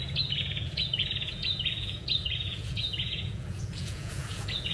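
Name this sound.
bird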